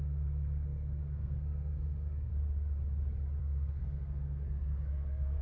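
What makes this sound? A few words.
car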